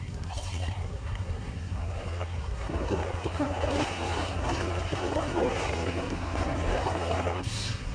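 Legs in chest waders moving through shallow water: a splashing, swishing wash of water from about two and a half seconds in until shortly before the end, over a steady low rumble.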